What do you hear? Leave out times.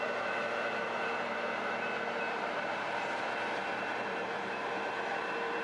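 Train of stainless-steel passenger cars rolling past on the rails: a steady rumbling wheel noise with several held, ringing high tones over it throughout.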